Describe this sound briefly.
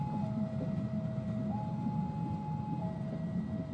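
Level-crossing warning alarm sounding a steady two-tone signal.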